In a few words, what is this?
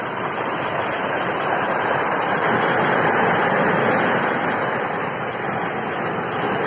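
ocean surf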